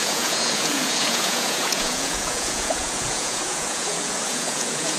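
Shallow river water rushing steadily over rocks, close to the water, with a couple of faint clicks about two and three seconds in.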